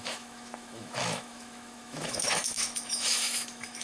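A pug making short, breathy noises in four or five irregular bursts as he bites and shakes a plush toy, over a faint steady hum.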